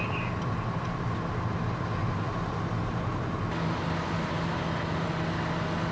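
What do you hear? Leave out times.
Fire truck diesel engine running steadily: a low mechanical drone with a constant hum.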